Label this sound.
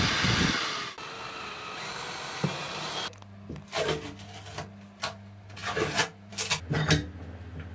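electric drill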